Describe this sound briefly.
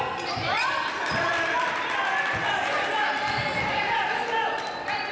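Basketball bouncing on a hardwood gym floor as it is dribbled, with indistinct shouting voices echoing in a large gym.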